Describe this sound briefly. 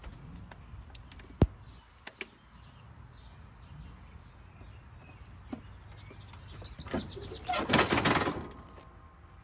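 Small clicks and knocks of hands working at the mower's seat safety switch and wiring.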